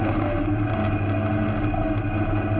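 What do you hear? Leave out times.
Tractor engine running steadily while pulling a ten-wheel hay rake through cut hay.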